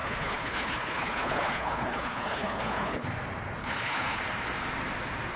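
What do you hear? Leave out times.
Ice hockey play right at the goal: a steady scrape of skates on the ice, with a few sharp stick or puck clacks and indistinct players' voices.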